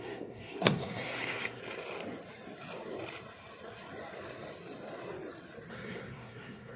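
Baitcasting reel being handled: one sharp click about half a second in, then a brief hiss. After that, only a faint steady background hiss.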